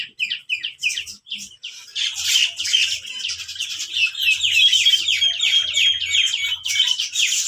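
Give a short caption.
Many small birds chirping and twittering together in dense, rapid calls, with a few brief lulls.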